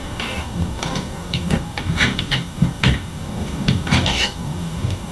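Irregular small metallic clicks and clinks from a T-handled piston puller being twisted and worked inside a 1985 Suzuki GSX-R750 brake caliper, trying to free a piston stuck fast from years of standing. A steady low hum sits underneath.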